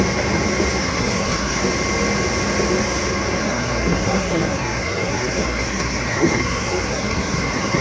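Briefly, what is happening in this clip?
Cab of an FS E652 electric locomotive under way: a steady running rumble with a few fixed whining tones on top.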